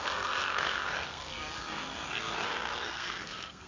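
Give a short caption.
HO-scale brass model streetcar running on the layout track: a low steady rumble from its motor and wheels.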